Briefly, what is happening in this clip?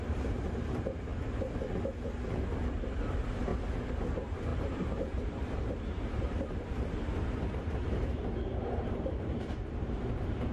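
Toei 5300 series train running on its Mitsubishi GTO-VVVF traction system, heard from inside the car.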